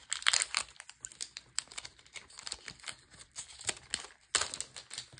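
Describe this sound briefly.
Foil wrapper of a Magic.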